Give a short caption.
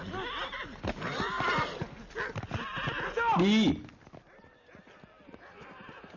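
A horse galloping, its hoofbeats mixed with neighing, while dogs bark and yelp in pursuit.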